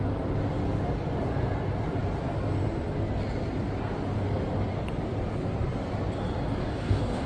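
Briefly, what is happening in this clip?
Shopping-mall ambience.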